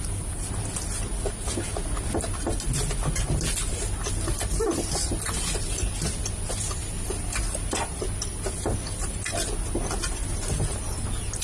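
Eating by hand: scattered sharp clicks of chewing and lip smacks, and fingers working rice on a steel plate, over a low steady hum.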